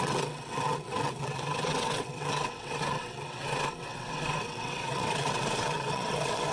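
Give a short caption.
Variable-speed scroll saw running, its thin blade cutting through a board of scrap oak, with the level dipping briefly several times during the cut.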